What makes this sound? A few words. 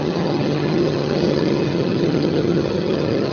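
jet engine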